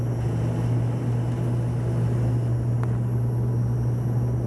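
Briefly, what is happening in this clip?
Cabin noise of a passenger plane on final approach: a steady low engine drone.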